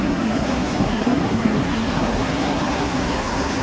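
Steady, low outdoor background rumble, like distant city traffic.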